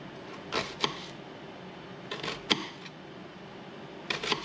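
Fillet knife slicing through an onion and knocking on a plastic cutting board: three short clusters of sharp clicks, a couple of seconds apart.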